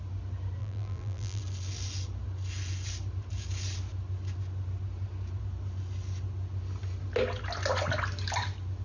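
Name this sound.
safety razor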